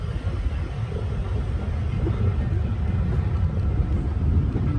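Railway passenger coaches rolling slowly past on arrival, a steady low rumble of wheels on the track.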